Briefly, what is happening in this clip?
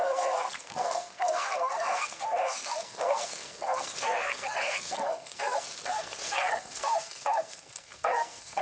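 A pack of rabbit beagles baying while trailing a rabbit, several dogs' voices overlapping in a near-continuous cry.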